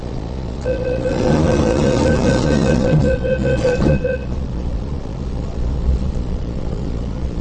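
Tuen Ma Line C-train's door-closing warning: a steady high beeping tone for about three and a half seconds while the doors slide, ending in a sharp thump about four seconds in as the doors shut, over the steady low hum of the train's equipment.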